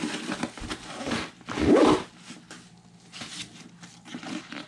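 Zipper on a nylon camera backpack being pulled, with rustling of the ripstop fabric. There are several rasping strokes, and the loudest and longest comes about two seconds in.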